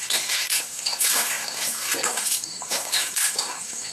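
A jammed semi-automatic pistol being handled to clear it: a few separate sharp clicks and knocks as the slide is pulled back.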